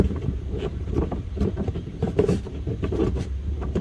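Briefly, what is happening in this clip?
A 7mm socket worked by hand on a tight factory dash-speaker screw: irregular small clicks and scrapes of metal on the screw and the plastic mount.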